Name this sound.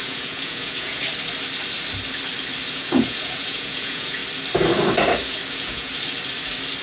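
simmering pan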